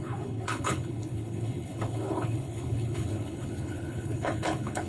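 Clinks of a steel spoon against a nonstick frying pan: two quick clinks about a second in and two more near the end, over a low steady hum.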